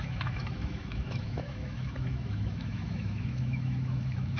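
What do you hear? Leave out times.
Backyard chickens calling now and then.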